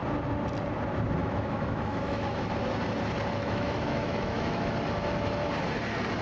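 Trawl winch and deck machinery of a research trawler running steadily, a low drone with a thin steady whine over it, as the trawl with its catch is hauled aboard.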